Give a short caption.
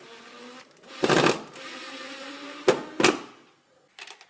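Cordless drill driving screws into a plywood floor. The motor runs in three short bursts.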